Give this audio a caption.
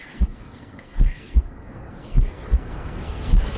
Speech > Conversation / Crowd
Internal Chatter.
Group, Chatter, Whisper